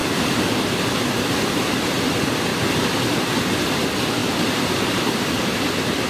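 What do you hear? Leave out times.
Muddy floodwater in a swollen stream pouring over a low stepped drop and churning below it: a steady, loud rushing, cut for an instant a few times.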